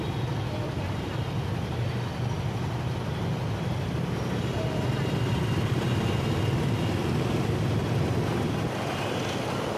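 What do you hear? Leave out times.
Motorbike and scooter engines in dense city traffic running with a steady low hum while the traffic waits at a light.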